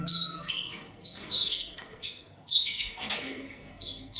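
Young F1 Yorkshire-cross canary giving a string of short chirps, roughly one or two a second, each a quick high note sliding down in pitch, the loudest about three seconds in.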